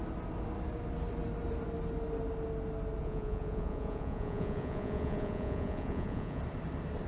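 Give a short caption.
Mercedes-Benz O405N1 city bus heard from inside the passenger cabin while under way: engine and drivetrain running steadily under a constant rumble.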